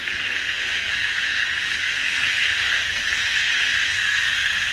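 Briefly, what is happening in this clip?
Wind rushing over the microphone of an action camera carried by a skydiver under an open parachute canopy.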